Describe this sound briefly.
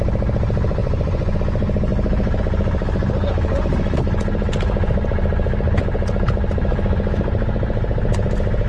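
A fishing boat's engine running steadily, with a constant low drone.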